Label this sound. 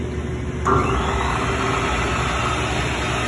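panel saw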